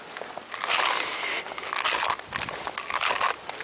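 Footsteps swishing through short grass, one step about every second.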